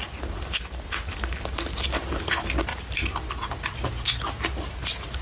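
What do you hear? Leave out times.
Close-miked eating: biting and chewing chicken feet, with many irregular crunchy, wet clicks.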